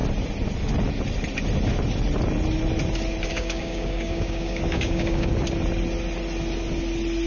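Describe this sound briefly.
Fishing boat's engine running, with wind and sea noise, under a steady mechanical whine from the deck line hauler.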